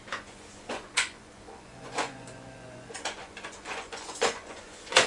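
Scattered knocks and clicks of objects being handled and set down, about eight in all, with a brief steady hum lasting about a second near the middle.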